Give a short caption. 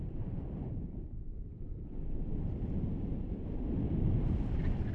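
Airflow buffeting an action camera's microphone during a tandem paraglider flight.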